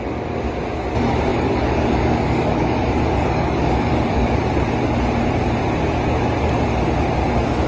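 Steady rush of fast river current over rocks, getting a little louder about half a second in.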